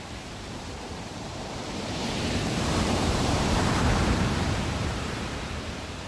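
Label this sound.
rushing noise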